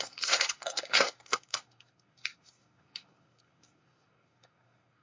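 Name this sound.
card pack wrapper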